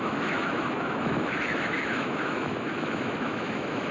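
Strong storm wind roaring steadily over the microphone, swelling in gusts.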